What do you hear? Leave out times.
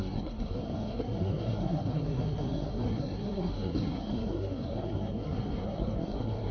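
Steady loud rumble of wind on the microphone of a camera riding on a moving road bike.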